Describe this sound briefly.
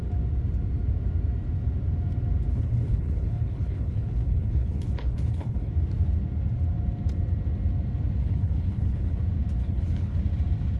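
Steady low cabin rumble of a Boeing 787-9 taxiing, with a faint steady whine running through it.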